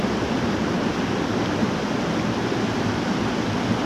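Small rocky mountain creek running over boulders in shallow riffles: a steady rush of flowing water.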